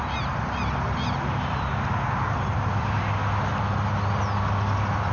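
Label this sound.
bird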